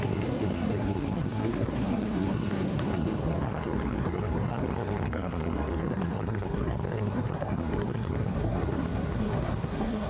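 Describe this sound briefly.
Multirotor drone's motors and propellers running steadily, a constant hum under a rushing wind noise on the onboard microphone.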